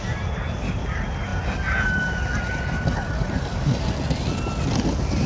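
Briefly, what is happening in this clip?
Low rumble of wind on the microphone.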